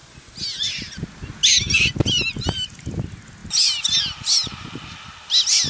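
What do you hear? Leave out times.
Black-tailed prairie dogs giving jump-yip calls: runs of short, sharp, high yips repeated over and over, with pups joining in. The call probably signals all is clear.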